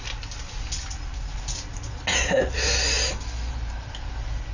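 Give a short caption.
A man coughing.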